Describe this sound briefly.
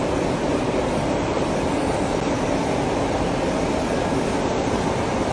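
A chamomile cleaning and sorting line running: an inclined cleated conveyor and a vibrating sieve table driven by electric motors make a steady mechanical din with a low hum underneath.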